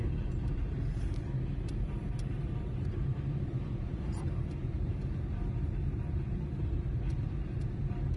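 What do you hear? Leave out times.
Steady low engine and road rumble of a car heard from inside its cabin while driving.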